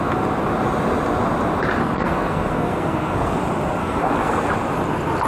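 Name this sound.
wind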